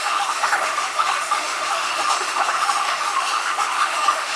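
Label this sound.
fountain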